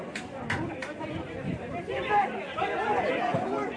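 Football spectators chatting near the camera, several voices overlapping, with a few sharp knocks in the first second.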